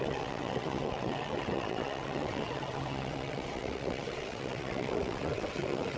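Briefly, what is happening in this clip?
Steady drone of river-boat engines, with wind and rushing water from a boat under way.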